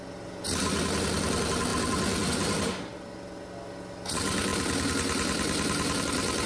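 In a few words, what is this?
impact wrench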